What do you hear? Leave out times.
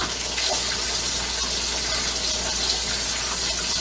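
Seabass frying in oil in a pan, a steady sizzle, with faint crackles of papery garlic skin being peeled.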